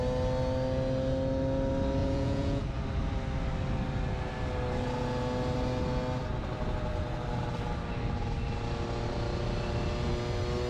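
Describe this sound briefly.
Small 50cc two-stroke moped engines running hard together.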